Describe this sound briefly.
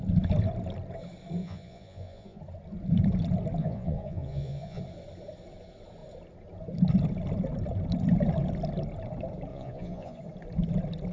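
Scuba diver breathing through a regulator underwater.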